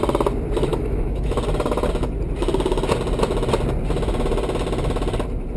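Airsoft automatic gun firing on full auto in several long bursts of rapid, even clicks, over the steady rumble of the LMTV's diesel engine.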